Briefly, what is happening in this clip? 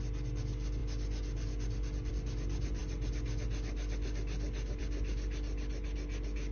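Colouring strokes on paper: a colouring tool scrubbing rapidly back and forth, pausing briefly a few times, over a steady low electrical hum.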